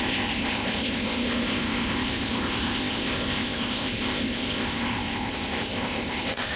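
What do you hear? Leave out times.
Kubota tractor's diesel engine running steadily at idle.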